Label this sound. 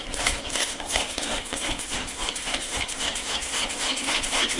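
spray bottle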